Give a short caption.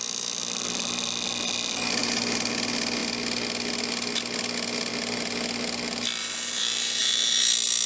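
Table saw running, its blade partly buried in a sacrificial fence, cutting a rabbet along the edge of a maple plywood panel.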